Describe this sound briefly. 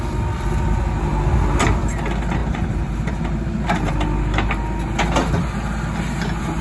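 JCB 3DX backhoe loader's diesel engine running steadily while the backhoe digs.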